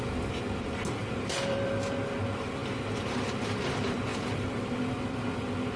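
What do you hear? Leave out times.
Split firewood being stacked by hand into the firebox of a CTC V40 wood boiler.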